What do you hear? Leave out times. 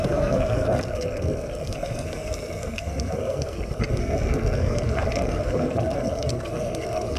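Underwater sound of scuba divers breathing through their regulators.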